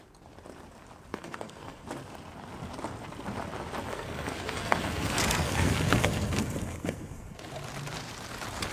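Tyres of an electric trike and its towed bicycle caravan crunching and crackling over loose gravel, growing louder as they roll past about five seconds in, then easing off a little.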